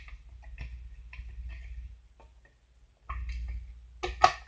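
Small plastic Lego pieces clicking as they are fitted back together, a run of light ticks followed after a short pause by one sharper snap near the end.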